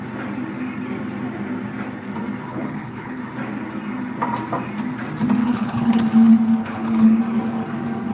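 Vertical slow juicer running with a steady motor hum. From about four and a half seconds in, sharp cracking and crunching comes as carrot pieces fed down the chute are crushed.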